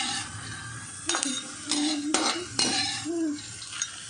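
A perforated metal skimmer scraping and clinking against a metal wok (kadhai) as roasted peanuts are scooped out of the hot oil, with several sharp scrapes in the middle and a faint sizzle underneath.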